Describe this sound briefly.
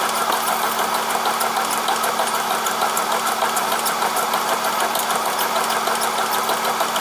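Motorized treadmill running steadily at walking pace: a motor hum with regular footfalls on the belt.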